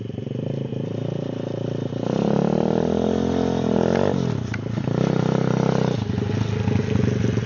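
Small pit bike's engine running while ridden, revving up and easing off about a third of the way in, revving again briefly, then settling to a lower steady note near the end.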